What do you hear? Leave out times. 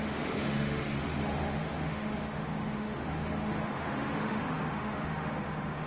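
Steady low engine drone.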